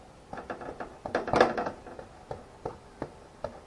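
Kitchen handling noise: a string of light knocks and clicks of cookware and utensils being moved about, the loudest about one and a half seconds in.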